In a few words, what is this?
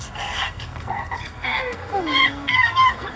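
frog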